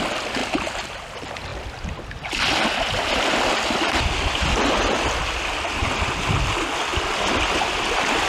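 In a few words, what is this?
creek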